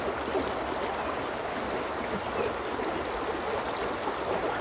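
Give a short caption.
Forest stream running: a steady rush of water, with a few brief louder flecks in it.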